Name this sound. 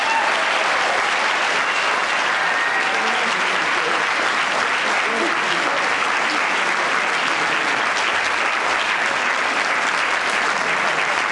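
applause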